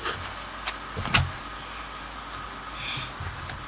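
Tarot cards being handled and shuffled by hand, with a few knocks and thuds as the deck meets the table. The loudest knock comes about one and a half seconds in, and a short rustle of cards follows near the end.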